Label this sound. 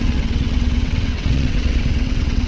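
motorcycle engine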